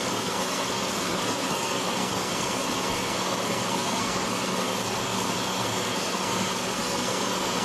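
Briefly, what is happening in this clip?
Countertop blender running steadily while blending a thick yogurt smoothie: a steady low motor hum under loud, even whirring noise.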